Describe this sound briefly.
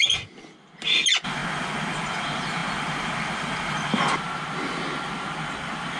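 Rustling, clicks and knocks of clothing and objects being handled, with the camera itself moved about.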